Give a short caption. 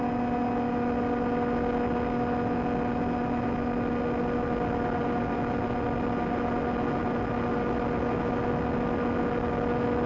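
Electric motor and propeller of an AXN Floater Jet RC plane, heard from on board.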